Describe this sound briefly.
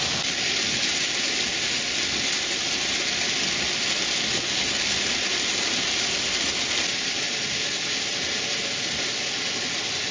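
Heavy rain pattering steadily on a car's roof and windows, heard from inside the cabin as an even, unbroken hiss.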